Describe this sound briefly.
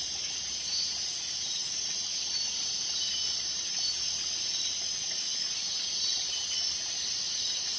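Dense night chorus of insects, crickets and katydids, chirping and trilling together in a steady, high-pitched wash with quick repeating pulses.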